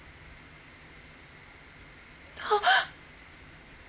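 A woman's short, sharp gasp close to the microphone, two quick breaths in a row about three seconds in, over a faint steady hiss.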